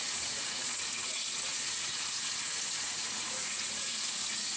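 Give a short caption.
Sliced chayote and canned sardines in tomato sauce sizzling in a pan as they are stirred with a silicone spatula.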